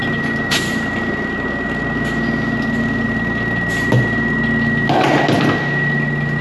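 Battery-powered backpack sprayer's electric pump running, giving a steady high whine over a low hum that cuts off right at the end. A sharp click comes about four seconds in, and two louder knocks follow about a second later.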